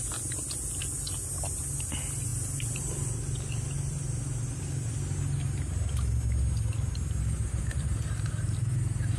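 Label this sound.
chopsticks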